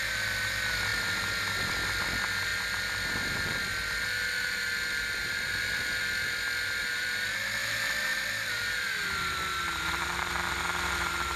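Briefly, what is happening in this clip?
Multirotor drone's electric motors and propellers heard from its onboard camera.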